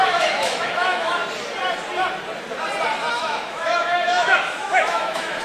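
Background voices in an indoor fight venue: overlapping shouting and calls from the crowd and corners, quieter than close-up speech.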